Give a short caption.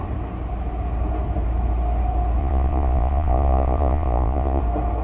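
Interior running sound of a Tokyu 5000-series electric train: a steady low rumble of wheels and running gear with a steady tone from the drive, and faint rail clicks in the latter part.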